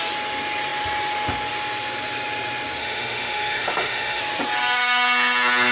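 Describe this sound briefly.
Jigsaw cutting outlet-box openings through a plywood cabinet back.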